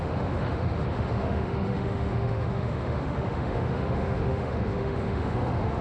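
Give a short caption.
A vehicle engine idling close by: a steady low rumble, with a thin hum that comes and goes.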